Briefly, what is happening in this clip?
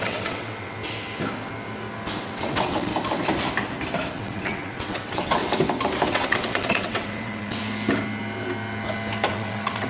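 Automatic tube plugging machine running: a steady hum under rapid, irregular clicks and knocks from its pneumatic cylinders and indexing table.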